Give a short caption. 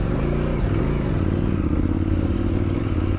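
Large adventure motorcycle engine running at low revs on rough off-road ground, its pitch dipping and rising a couple of times as the throttle is worked.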